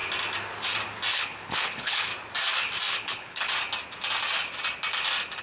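Trampoline springs and mat creaking and rasping under a person's shifting weight, in irregular bursts about two a second.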